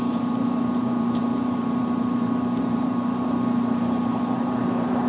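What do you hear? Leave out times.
A steady low electrical or mechanical hum, with a few faint clicks of needle-nose pliers working a hole in a plastic bottle cap.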